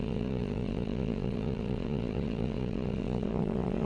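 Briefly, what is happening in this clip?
Motorcycle engine running at low speed with a steady note.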